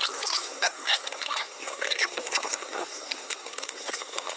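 Hands scooping and scraping loose soil and gravel at the bottom of a hole, with many small irregular crunches and clicks of stones.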